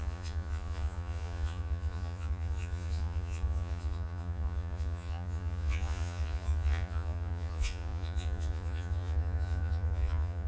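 Chewing: small mouth clicks and smacks from baby macaques and a person eating soft yellow fruit, over a steady low rumble.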